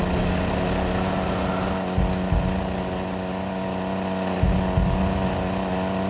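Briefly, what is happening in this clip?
Alpina two-stroke chainsaw idling steadily on its stand.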